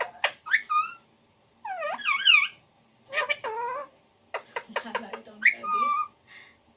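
Indian ringneck parakeet chattering in about five short bursts of speech-like mimicry mixed with squeaky gliding notes and clicks, with brief pauses between them.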